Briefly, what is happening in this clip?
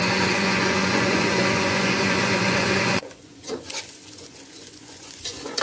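KitchenAid countertop blender running steadily at one speed, blending water with onion, garlic and salt.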